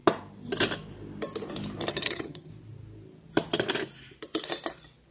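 Ice cubes clinking and clattering as they are dropped by hand into a tumbler on top of other ice, in several short bunches of sharp clicks a second or so apart.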